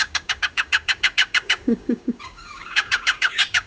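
Pet cockatiel chattering: a rapid run of short, sharp chirps, about eight a second. The run breaks off briefly around the middle and starts again.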